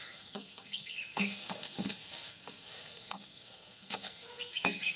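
Steady, high-pitched chorus of insects, with a few scattered knocks and rustles.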